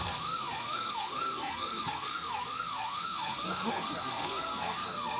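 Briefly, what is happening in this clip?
Several emergency-vehicle sirens sounding together, each sweeping rapidly up and down over and over.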